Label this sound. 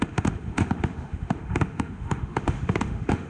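fireworks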